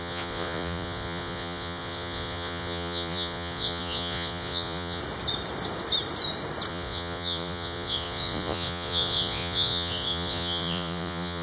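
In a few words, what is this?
bird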